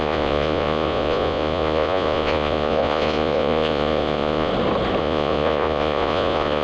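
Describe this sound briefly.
Steady heavy rain during a thunderstorm, with many separate drops ticking against window glass.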